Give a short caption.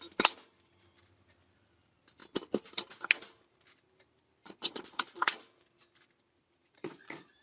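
A blind rivet gun setting rivets through small steel hinges into thin sheet metal, heard as short clusters of sharp clicks and snaps with silence between them. Before that come a few sharp taps and handling clicks over a faint steady hiss.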